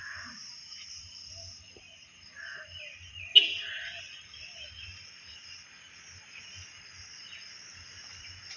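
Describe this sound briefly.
Steady outdoor insect chorus.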